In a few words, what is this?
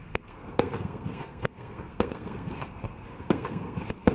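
fireworks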